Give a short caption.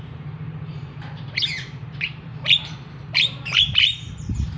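Javan myna (jalak kebo) calling: a quick series of short, clipped notes.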